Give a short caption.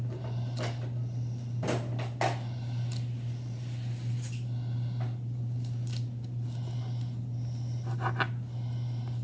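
Table knife scraping and tapping on paper laid over a counter as it cuts through a soft, crumbly lump, in scattered short strokes with a quick run of them early on. A steady low hum sits under it.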